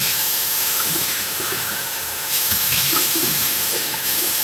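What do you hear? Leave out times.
A tap running into a sink while a face is rinsed, the water sound swelling and changing in stretches as it is splashed.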